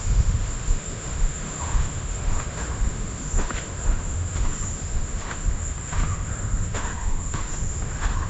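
A hiker's footsteps on a woodland trail, irregular soft steps about once a second, over a steady high-pitched drone of summer insects.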